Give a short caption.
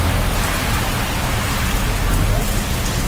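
Steady rain falling and dripping on wet pavement.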